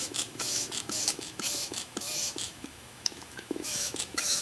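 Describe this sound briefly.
Hand-pump trigger spray bottle spritzing into a mouth.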